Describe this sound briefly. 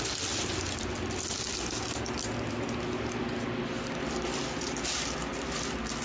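Thin plastic shopping bag crinkling and rustling as hands open it and rummage inside.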